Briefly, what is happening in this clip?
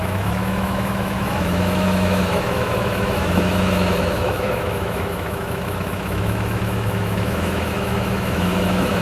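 Land Rover Discovery 1's 300Tdi four-cylinder turbo-diesel engine working at low revs as the truck crawls up a rocky climb, the revs rising and falling as the driver feeds throttle over the ledges.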